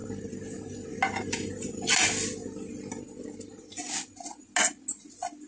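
Round metal cookie cutter clicking and scraping against a ceramic plate as it is pressed through slices of soft white bread: a few scattered sharp clicks, the loudest about two seconds in.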